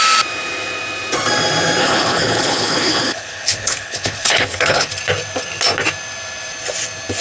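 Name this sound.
CNC router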